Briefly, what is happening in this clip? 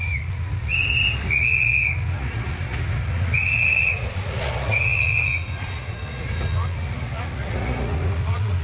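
Classic Porsche 911 air-cooled flat-six engine idling steadily during a pit-lane driver change.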